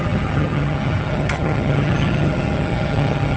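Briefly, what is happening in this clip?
A steady low mechanical hum, like a motor running, with a few sharp metallic clicks of pliers working the retaining clips off a tractor engine's rocker arm shaft.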